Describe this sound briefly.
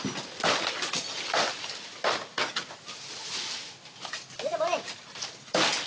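A blade chopping through palm-leaf stalks.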